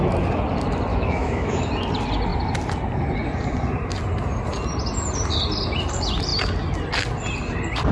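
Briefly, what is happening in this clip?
Small birds chirping and tweeting over steady outdoor background noise.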